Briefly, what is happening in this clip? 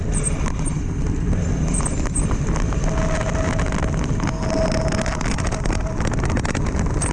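Wind buffeting the microphone of a mountain bike's camera on a fast dirt descent, mixed with the rush of the tyres and a steady rattle of the bike over the rough trail.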